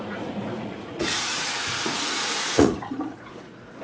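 Water running from a bathroom tap for about a second and a half, turned on and off abruptly.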